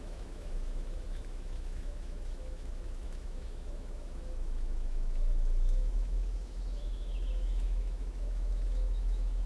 Blednik, Sasino, Polska - forest ambience
forest ambience. a heavy truck rumble nearby (mainly between 0:30 - 1:30). water drops swept from trees onto ground. cuckoo singing. (roland r-07)